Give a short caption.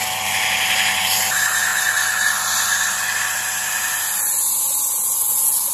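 Wood lathe running with a steady motor hum while sandpaper is held against the spinning wooden workpiece, giving a constant rubbing hiss.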